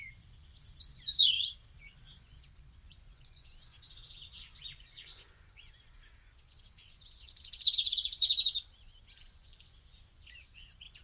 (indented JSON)
{
  "title": "Sunday morning stroll",
  "date": "2011-04-10 13:52:00",
  "description": "Sunday morning, spring, birds, Barr Lane, Chickerell",
  "latitude": "50.63",
  "longitude": "-2.50",
  "altitude": "33",
  "timezone": "Europe/London"
}